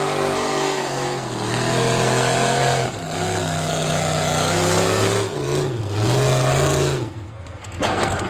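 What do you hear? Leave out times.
Modified pulling tractor's carbureted V8 with open header stacks running hard under load as it drags a weight-transfer sled, its pitch rising and falling as the throttle is worked.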